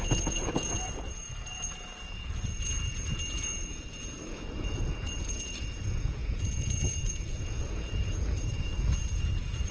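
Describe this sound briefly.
Mountain bike riding down a dirt single-track: low wind rumble on the helmet or bike camera's microphone.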